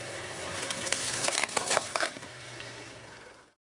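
A car tyre rolling over sugarcane stalks, crushing them with several sharp cracks and splintering over a steady low engine hum. The sound cuts off suddenly near the end.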